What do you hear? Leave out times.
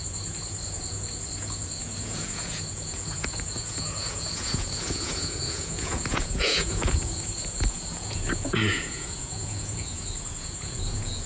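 Steady, high-pitched insect trill, cricket-like.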